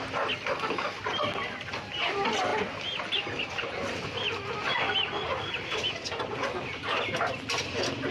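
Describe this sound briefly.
A flock of chickens clucking and calling, many short overlapping calls at once, with scattered sharp clicks throughout.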